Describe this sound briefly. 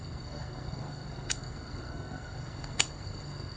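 A steady, high insect trill, with three sharp snaps of plant stems being broken by hand.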